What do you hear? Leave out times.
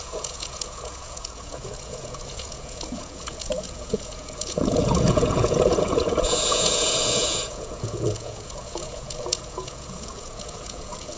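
Scuba diver breathing through a regulator, heard underwater.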